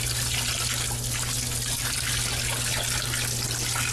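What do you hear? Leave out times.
Brastemp Vantage top-load washing machine taking in water: water running and splashing into the drum over a steady low hum.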